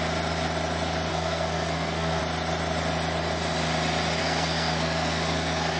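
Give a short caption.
Wood-Mizer LT40 band sawmill running at a steady pitch as its band blade saws through an eastern red cedar log.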